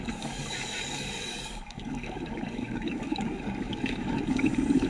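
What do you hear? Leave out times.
Scuba diver breathing through a regulator underwater.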